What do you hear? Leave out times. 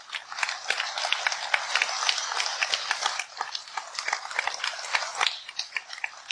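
Audience applauding: many hands clapping together, swelling and easing off in waves.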